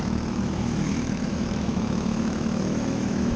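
A field of winged dirt-track sprint cars running together, their engines making a loud, steady drone as the pack takes the green flag.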